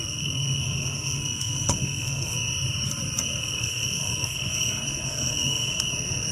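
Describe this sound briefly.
Crickets trilling in one unbroken high steady note, over a low hum, with a few faint ticks.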